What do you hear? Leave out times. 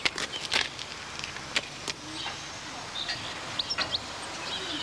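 Outdoor street ambience with small birds chirping now and then, and a few sharp clicks or knocks.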